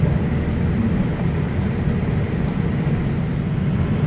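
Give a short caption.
Steady low rumble of a Boeing 787 Dreamliner's jet engines and airframe, heard inside the cabin as the airliner rolls along the runway.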